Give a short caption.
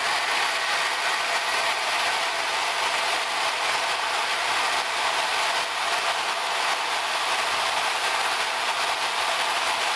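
Corded electric drill running steadily as it bores a hole through a muzzleloader pistol's trigger assembly.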